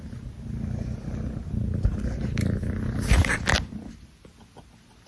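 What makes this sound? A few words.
cat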